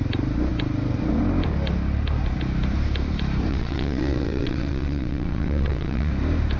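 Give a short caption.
Honda XR400 four-stroke single-cylinder dirt bike engine running under constantly changing throttle as the bike is ridden off-road.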